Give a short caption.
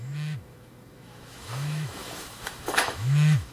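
Mobile phone vibrating with an incoming call.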